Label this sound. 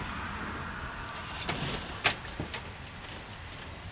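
taps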